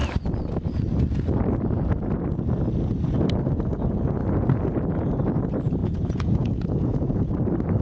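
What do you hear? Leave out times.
A horse's hoofbeats at the canter, with a heavy low rumble underneath.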